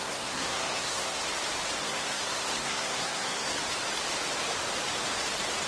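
Heavy rain falling steadily, a dense even hiss. A low rumble comes in near the end.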